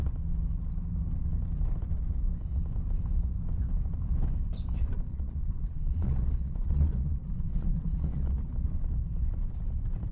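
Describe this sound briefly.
Pickup truck driving on a dirt road, heard from inside the cab: a steady engine hum and road rumble, with scattered knocks and creaks from the cab as it goes over bumps.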